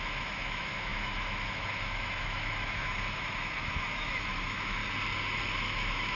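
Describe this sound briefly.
Steady drone of a skydiving jump plane's engine and propeller, with wind rushing through the open jump door, heard from inside the cabin.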